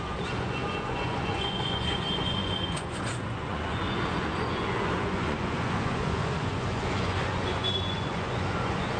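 Steady road traffic noise, a continuous rumble of passing vehicles, with a few short high tones and a brief sharp clink about three seconds in.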